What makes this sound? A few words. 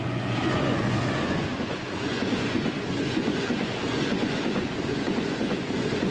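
passenger train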